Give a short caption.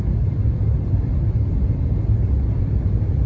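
Embraer E190 airliner heard from inside the cabin during its takeoff roll: its two GE CF34 turbofans at takeoff thrust and the wheels rolling down the runway make a loud, steady low rumble.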